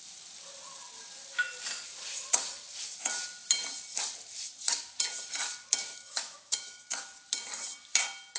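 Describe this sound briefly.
Steel spoon stirring and scraping thick grated beetroot halwa in a steel kadhai.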